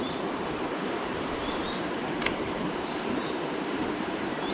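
Shallow river flowing steadily over a stony riffle, a continuous rush of water. Faint short high chirps come now and then, and a single sharp click sounds about halfway through.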